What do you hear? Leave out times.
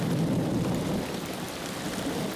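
Steady rain falling.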